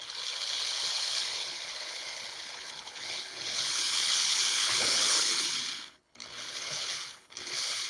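Cordless drill boring a pilot hole, running with a steady hissing whir for about six seconds, then stopping briefly twice for two shorter runs near the end.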